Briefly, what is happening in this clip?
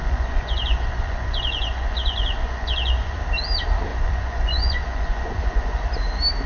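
Northern mockingbird singing: a string of short high phrases, each repeated several times before it switches to another.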